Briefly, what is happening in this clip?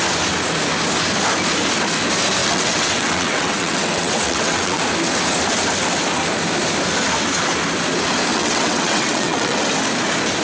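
Freight train cars (covered hoppers, coil steel cars and boxcars) rolling past close by: a loud, steady rolling noise of steel wheels on the rails.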